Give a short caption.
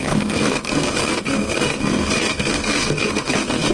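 Fried rice grains crushed under a bottle rolled back and forth over them on a plastic sheet: a continuous gritty rasping and crackling.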